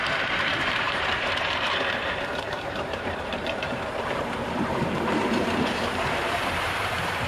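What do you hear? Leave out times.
Hornby 00 gauge model M7 tank engine running along the layout's track with its Bulleid coaches: a steady rolling whirr.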